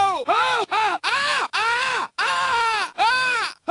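A voice crying out in pain over and over: about seven short 'aah' cries in four seconds, each rising then falling in pitch, cut apart by abrupt silences as in a stuttering edit.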